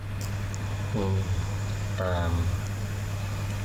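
A voice speaking two short phrases over a steady low hum.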